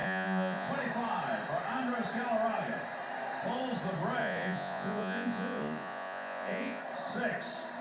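A man speaking: broadcast commentary played through a television's speaker.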